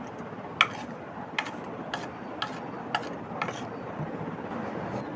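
A run of six sharp clicks, about two a second, the first the loudest, over a steady background noise.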